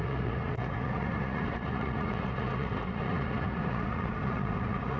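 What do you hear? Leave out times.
Goggomobil's small two-stroke twin engine running steadily while the car cruises along a country road, with wind and road noise.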